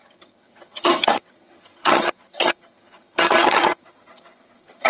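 A wooden mallet's rapid tapping on a pine frame stops just after the start. Then come a handful of separate metallic knocks and short scrapes, about one a second, as steel pipe clamps are laid across the wooden frame and their jaws slid into place.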